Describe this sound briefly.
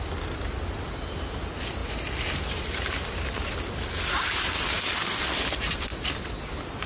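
Steady high-pitched drone of insects in the surrounding vegetation.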